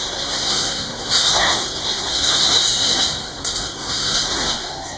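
Child-size wire shopping cart rolling on a hard store floor: a steady rattling rush from the wheels and basket that swells and eases as it is pushed, with a few faint short squeaks.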